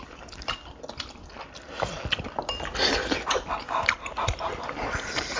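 Close-miked eating: chewing and slurping of saucy rice cakes and beef, wet mouth noises with many small clicks, growing busier about one and a half seconds in.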